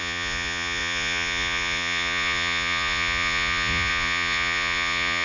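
Steady rushing and splashing of fountain jets falling into their basin.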